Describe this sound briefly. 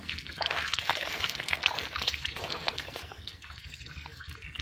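Shallow pond water splashing and sloshing in several uneven bursts as a person wades in rubber waders and sweeps a dip net through it.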